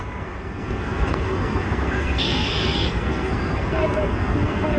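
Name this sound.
background noise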